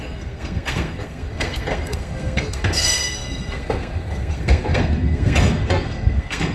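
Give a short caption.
Train of new Chinese-built Pakistan Railways passenger coaches rolling along the track: a steady low rumble with wheel clatter and knocks.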